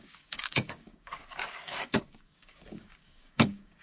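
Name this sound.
digging tool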